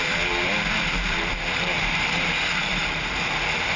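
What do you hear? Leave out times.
Honda CRF150R's four-stroke single-cylinder engine under race throttle, heard from the rider's helmet.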